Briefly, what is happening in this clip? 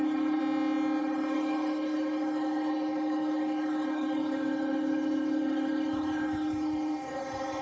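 A ferry's ship horn sounding one long, deep, steady blast.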